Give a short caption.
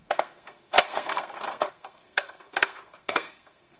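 Aluminium multi-position ladder being handled and adjusted: a string of irregular metallic clicks and clanks.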